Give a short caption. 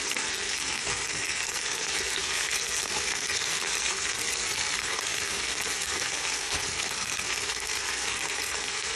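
Sliced onions and garlic frying gently in oil in a pan, with a wooden spatula clicking and scraping against the pan in short clusters.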